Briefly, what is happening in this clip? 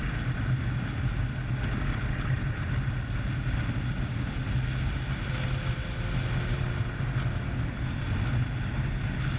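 Motorcycle engine running at steady road speed under heavy wind noise on a bike-mounted camera.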